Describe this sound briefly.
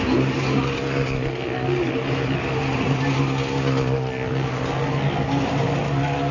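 Motorcycle and car engines running round the vertical wooden wall of a well-of-death drum, a loud, steady engine note held at an even pitch.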